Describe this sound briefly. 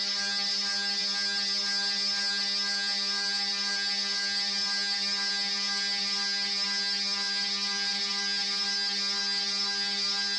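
Electric drive motor of an antenna near-field scanner gantry moving its carriage along the rails at a constant speed: a steady, even machine whine with a low hum underneath and a bright hiss-like high tone on top.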